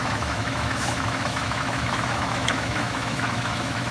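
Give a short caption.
Battered chicken deep-frying in pans of hot oil: a steady bubbling sizzle with small crackles throughout.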